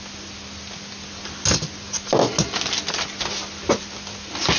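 Handling noise: a few separate knocks and rustles, the loudest about two seconds in, as the thermostat's circuit board and its wires are picked up, turned over and set down on a workbench.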